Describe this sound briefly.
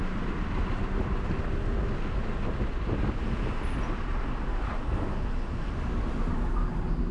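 BMW M140i's turbocharged 3.0-litre straight-six heard from inside the cabin under hard driving. The engine note climbs in pitch several times and falls away between the pulls, over a steady rumble of road and tyre noise.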